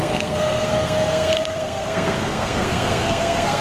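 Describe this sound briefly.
Running sound of a Keikyu 600 series electric train with a Toyo GTO-VVVF inverter, heard inside the passenger car: a steady motor whine slowly rising in pitch as the train gathers speed, over the low rumble of wheels on rails.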